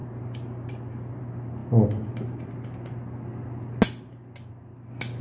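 Light clicks of small parts being handled on a Glock pistol slide, with two sharp clicks about three and a half and five seconds in, the first the loudest. A steady low hum runs underneath, and there is a brief vocal murmur about one and a half seconds in.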